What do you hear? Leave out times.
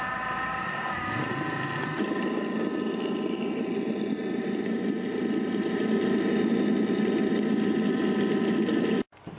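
Vorwerk Thermomix food processor running at high speed, its motor whining as it churns a thick, partly frozen ice-cream mix.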